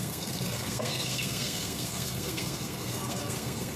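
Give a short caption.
Jiló (scarlet eggplant) strips sizzling steadily in hot frying oil in a pot, already fried through and being lifted out.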